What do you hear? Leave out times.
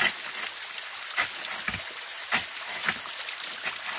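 A hand digging tool chopping and scraping into wet soil and small stones, with repeated short strikes at an irregular pace, over a steady background hiss.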